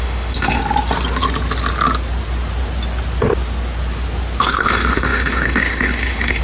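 Water poured into a tall drinking glass twice: first hot water from a kettle, then water from a plastic pitcher. A single sharp knock comes about halfway, between the two pours.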